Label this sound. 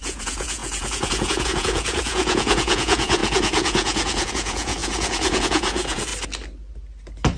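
shoe brush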